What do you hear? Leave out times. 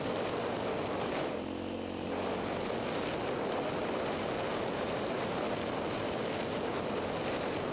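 KTM 620 LC4 single-cylinder four-stroke engine running at speed, largely buried under wind rushing over the microphone.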